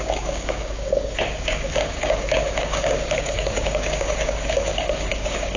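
Butter and sugar being creamed by hand in a glass bowl: quick, irregular light clicks and scrapes of the utensil against the glass.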